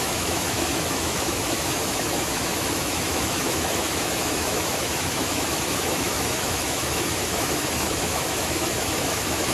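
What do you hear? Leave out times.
A small waterfall and mountain stream pouring over boulders: a steady, even rush of water.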